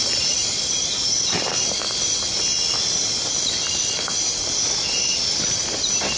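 Steady, high-pitched night-time insect chorus in tropical rainforest, with a few faint taps or rustles here and there.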